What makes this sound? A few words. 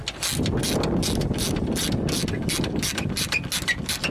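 ratchet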